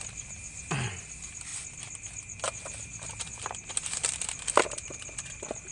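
Crickets and other night insects trilling steadily, with a high pulsing chirp, while a paper wrapper crinkles and rustles in the hands. A short falling squeak about half a second in and a sharp crackle about four and a half seconds in.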